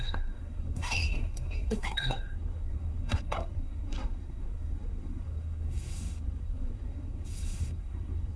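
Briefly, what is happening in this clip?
Small objects being handled: a run of light clinks and taps with short ringing tones.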